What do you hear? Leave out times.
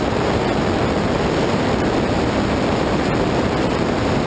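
Steady rushing wind noise on an action camera's microphone at road speed, mixed with tyre noise on wet tarmac; no engine note stands out.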